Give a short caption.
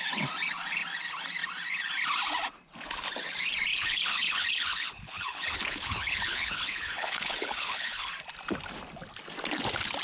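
A fish being fought and landed from a kayak: a fishing reel being cranked.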